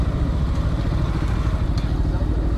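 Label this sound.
motorcycle engine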